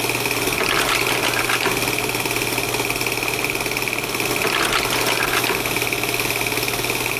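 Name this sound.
machine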